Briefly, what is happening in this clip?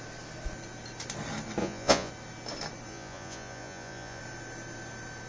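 A few sharp knocks and clinks of steel lathe chuck parts being handled.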